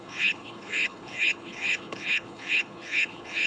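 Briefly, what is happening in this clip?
A male Oophaga histrionica 'Bahia Solano' poison dart frog giving its courtship call.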